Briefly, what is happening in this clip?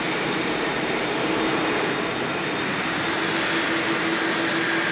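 Airbus A330-300 airliner's engines running at idle during pushback: a steady jet rumble and whine.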